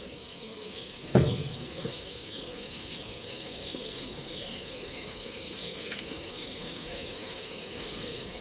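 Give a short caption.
Insects trilling steadily in a fast pulsing rhythm.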